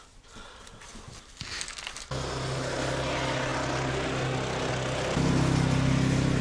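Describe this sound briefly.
A plastic pouch of wet dog food crinkling as it is squeezed out by hand.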